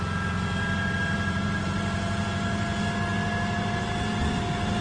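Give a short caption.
Air-cooled flat-four engine of a VW38 Beetle prototype running steadily under way, heard from inside the car. Its pitch climbs slowly as the car gathers speed.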